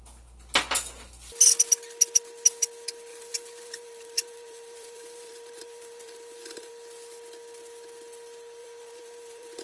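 A brief rustle, then a quick run of sharp clicks and knocks as a meatloaf mixture is handled in a plastic-lined slow cooker. A steady hum starts about one and a half seconds in and holds.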